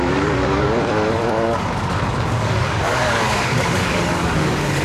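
Sidecarcross racing outfits' engines revving hard, the pitch climbing and dropping in steps as they accelerate and change gear, with several engines overlapping.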